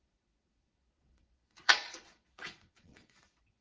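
A large oracle card slapped down onto a wooden table about halfway through, a single sharp smack, followed by a few softer taps and rustles of cards being handled.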